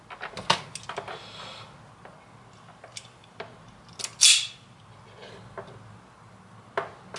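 Hand wire stripper and thin wires being handled: small clicks and rustles, one loud sharp snap about halfway through, and a couple more clicks near the end as the stripper's jaws are worked on the wire ends.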